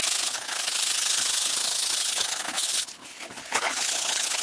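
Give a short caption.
Sandpaper and sand scrubbing over the rusty steel blade of a crosscut saw, a gritty rasping with a few short breaks between strokes.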